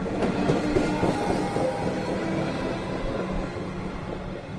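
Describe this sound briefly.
Comeng electric suburban train pulling out and moving away.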